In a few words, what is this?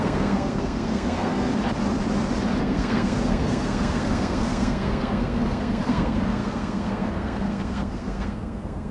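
wind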